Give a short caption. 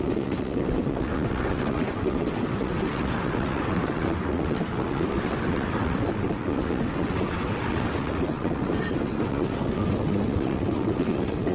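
Norfolk Southern freight train's covered hoppers, boxcars and tank cars rolling past close by, with a steady, unbroken rumble and a stream of wheel clicks over the rails.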